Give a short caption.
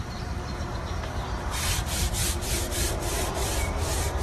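Cotton t-shirt rag rubbing over a dried, Vaseline-greased painted wooden door in many quick wiping strokes, faint, with a couple of short pauses. This is the wiping off of the Vaseline that lets the paint lift for a peeled-paint finish.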